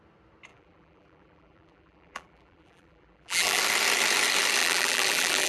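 Two cordless impact drivers, a SKIL PWRCore 20 and a Master Force Boost, hammering together as they drive 4-inch TimberLOK screws into wood. The loud, steady rattle starts about three seconds in, after a quiet stretch with a couple of faint clicks.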